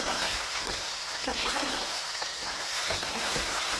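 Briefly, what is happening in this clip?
Moving kayak running through a shallow river riffle: a steady rush of water around the hull, with scattered short splashes and knocks from paddling.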